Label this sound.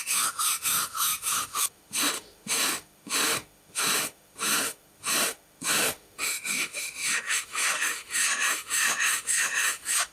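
hand abrading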